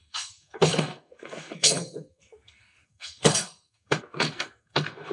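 Hand tools and a plastic drill-bit case being handled and packed into tool bags: a string of clunks and rattles. The loudest clunk comes about half a second in, and a run of quick clicks near the end.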